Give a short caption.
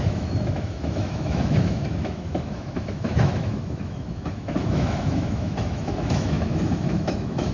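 Freight train of autorack cars rolling past, its wheels clacking over rail joints in a continuous rumble.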